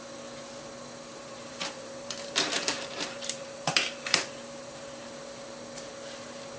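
Steady low hum with a cluster of sharp clicks and knocks from about one and a half to four and a half seconds in, objects being handled off-camera.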